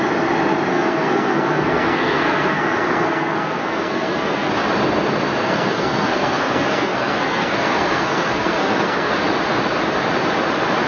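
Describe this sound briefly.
Jet airliner engines running.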